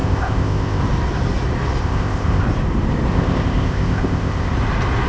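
A vehicle travelling along a road: a steady low rumble of engine and road noise.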